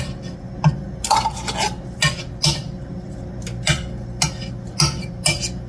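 A metal spoon clinking and scraping inside a small tin can as tomato paste is scooped out into a pot: about nine sharp, irregularly spaced clicks.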